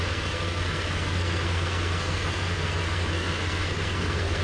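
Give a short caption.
Nissan Frontier's 4.0-litre V6 idling steadily as it warms up, running so the automatic transmission fluid can be checked hot.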